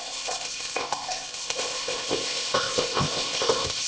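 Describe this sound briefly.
Food sizzling in hot oil in an aluminium pot while a steel ladle stirs it, clinking and scraping against the pot with short metallic rings.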